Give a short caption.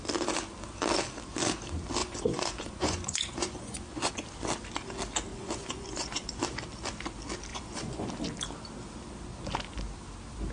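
Close-miked mukbang eating of pasta nests and raw vegetables.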